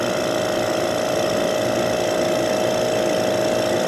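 Vacuum pump switching on and running with a steady hum, pulling vacuum on a Büchner funnel filter flask.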